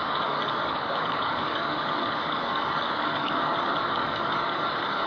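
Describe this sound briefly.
Polyethylene foam sheet extrusion line running: a steady mechanical drone with a faint steady hum.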